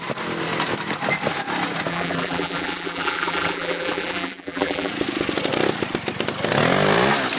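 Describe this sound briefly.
Trials motorcycle engines revving in short bursts, the pitch sweeping up and down as the throttle is blipped to climb over rocks and roots.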